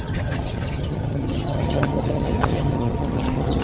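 Young chickens cheeping and clucking as they forage, a scatter of short high calls.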